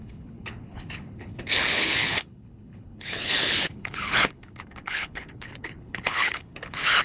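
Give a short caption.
Cordless 20-volt drill driving screws through small metal brackets into a wooden frame, running in repeated short bursts.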